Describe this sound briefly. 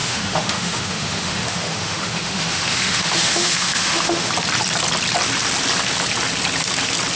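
Battered chicken pieces deep-frying in a large commercial fryer, the hot oil bubbling and sizzling steadily over a low hum.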